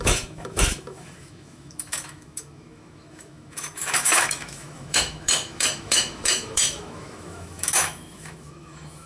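Metal clinking and knocking as a motorcycle engine's finned cylinder barrel is worked up off its studs and piston by hand: a few clinks, a scrape about four seconds in, then six sharp knocks at about three a second and one more near the end.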